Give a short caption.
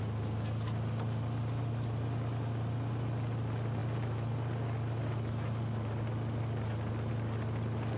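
UTV engine running steadily under way.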